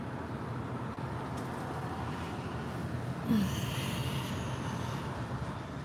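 Steady low hum heard inside a stationary vehicle's cabin, with one brief short noise about three and a half seconds in.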